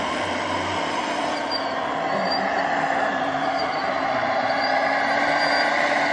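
Radio-controlled Liebherr hydraulic excavator's pump and motors whirring steadily as the arm lifts a bucket of dirt and swings to dump it, with a few faint short squeaks; the whir grows slightly louder about two seconds in.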